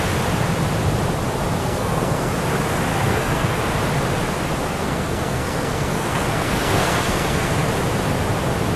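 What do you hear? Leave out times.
Steady, dense rushing noise at all pitches.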